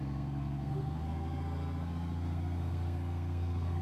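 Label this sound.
truck engine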